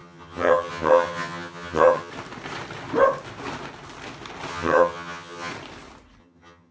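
A dog barking six times at uneven intervals over the steady crinkling of a plastic carrier bag as a small dog moves about inside it. The crinkling stops about six seconds in.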